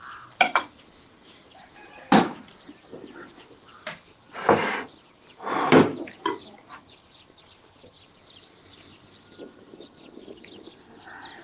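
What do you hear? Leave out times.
Knife and fork clinking and scraping on a plate while cutting grilled meat.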